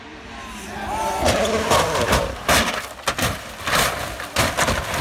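Hyundai i20 WRC rally car crashing and rolling over down a dirt bank: a rapid run of crunching impacts starts about one and a half seconds in and carries on to near the end.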